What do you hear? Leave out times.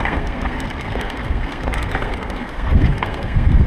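Mountain bike ridden over a dirt trail, heard from a camera riding along: tyres crunching and the bike rattling under a steady rush of wind on the microphone, with low thumps from bumps.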